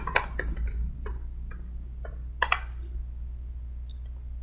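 Typing on a computer keyboard: a run of about ten separate key clicks at an uneven pace, thinning out after about three seconds, over a faint steady low hum.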